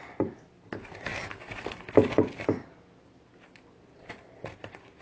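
Homemade slime being stirred and handled in a bowl: scattered clicks and knocks with short sticky, rustling patches. There is a quiet stretch of about a second and a half near the middle.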